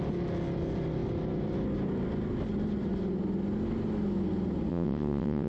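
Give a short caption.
Vehicle engine running under way, its pitch rising and falling as the speed changes, over a steady low rumble.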